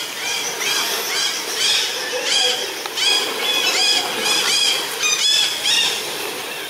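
A baby monkey's high-pitched crying calls, repeated about twice a second, each rising and falling in pitch. The calls grow louder through the middle and stop about six seconds in.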